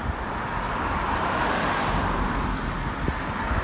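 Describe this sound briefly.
Road traffic on a city street: several cars pass one after another, each a swell of tyre and engine noise that rises and fades.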